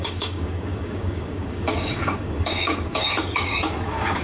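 A metal spoon tapping sharply three times against a steel mixer jar, then scraping and clattering on steel as roasted dry coconut is knocked off it, ending with one more sharp tap.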